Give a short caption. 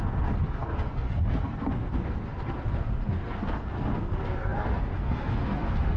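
Wind buffeting the microphone and water rushing past the hull of a small sailing dinghy under way.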